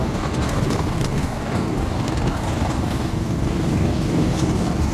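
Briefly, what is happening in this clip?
Golf cart running at speed, with wind buffeting the microphone over a steady low rumble.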